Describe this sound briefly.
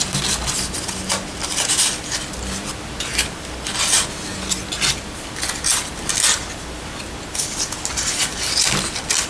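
Intermittent light rustles, scrapes and taps of hands handling damp crepe paper petals and a paper towel on a tabletop.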